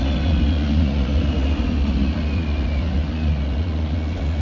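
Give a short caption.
Alexander Dennis Enviro 200 MMC single-deck bus heard from inside the passenger saloon while under way: a steady engine and road rumble.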